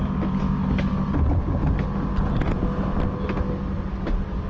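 Steady hum of air-conditioner outdoor units, with wind rumbling on the microphone. Scattered footsteps clank on metal stair treads throughout.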